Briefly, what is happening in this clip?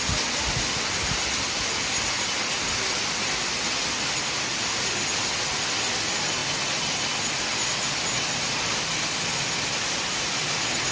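Steady rainfall, an even hiss with no changes in it.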